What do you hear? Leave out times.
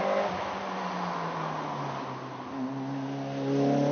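Lotus Elise 111R's Toyota 2ZZ-GE 1.8-litre four-cylinder engine driven hard, revving up through the gears and dropping back for bends, its pitch climbing and falling again and again. Several passes are joined with abrupt changes in the sound.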